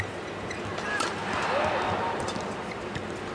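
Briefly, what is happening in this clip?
Badminton rally.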